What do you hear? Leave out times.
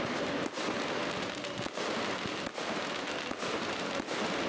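Aerial fireworks display.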